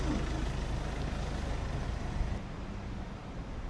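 Low engine rumble of nearby street traffic, growing quieter about two and a half seconds in.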